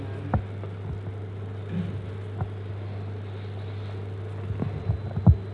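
Steady low electrical hum from the church's sound system, with a few soft knocks scattered through it, the loudest about five and a half seconds in.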